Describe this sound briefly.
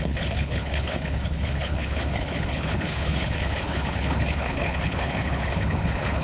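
Heavy diesel engines idling steadily, a loud low hum that barely changes, from a farm tractor and a semi truck parked at a corn harvest.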